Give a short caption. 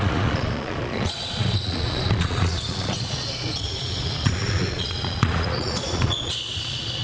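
Live basketball game sounds in a gym: indistinct players' voices calling out over a ball bouncing on the hardwood floor, echoing in the large hall.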